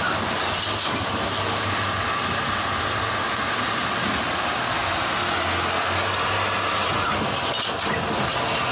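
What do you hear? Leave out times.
Moba M 16 poultry bird bagger running: a steady machine hum and whirr.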